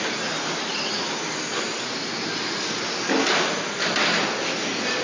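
RC short course racing trucks running on a dirt track: a steady mix of motor whine and tyre noise, with two sharp knocks about three and a half and four seconds in.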